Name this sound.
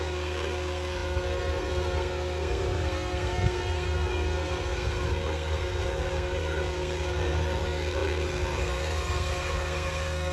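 RC helicopter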